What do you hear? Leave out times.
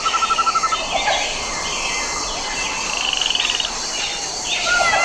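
Several birds chirping, whistling and trilling over a steady outdoor hiss.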